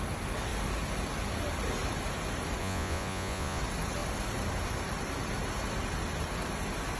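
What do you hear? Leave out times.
A bus interchange's steady rumble and hiss from bus engines, even and unbroken.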